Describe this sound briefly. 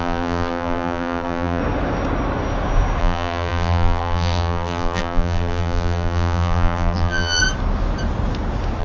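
Steady rumble of idling heavy rotator tow trucks and road traffic.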